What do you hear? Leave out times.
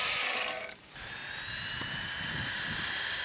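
HPI Savage Flux HP brushless electric RC monster truck driving on gravel in several bursts of throttle, its motor and gears whining up in pitch as it accelerates, with its tyres crunching over the gravel.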